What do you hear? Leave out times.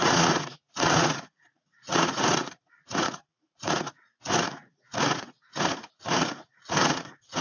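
Electric domestic sewing machine stitching fabric in short stop-start runs of a few stitches each, about fourteen runs with brief pauses between, the last one longer.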